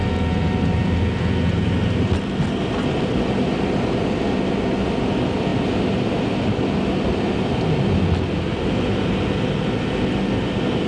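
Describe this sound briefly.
MD-82's rear-mounted Pratt & Whitney JT8D turbofans running at takeoff power, heard inside the cabin.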